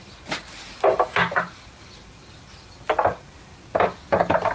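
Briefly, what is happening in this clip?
Painted wooden blocks clacking against one another and against the wooden box of a child's block wagon as they are set in one by one.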